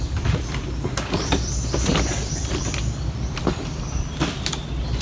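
Footsteps on the wooden planks of a boardwalk: irregular knocks, about one every half second to second.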